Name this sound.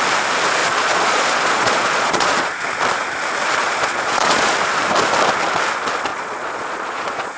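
wind noise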